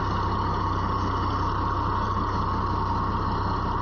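Oliver farm tractor's engine running steadily as the tractor drives slowly across the pasture.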